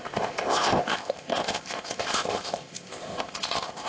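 A cardboard trading-card blaster box being opened by hand: a run of scraping, crinkling and sharp clicks from the cardboard flap and its contents, loudest about a second in.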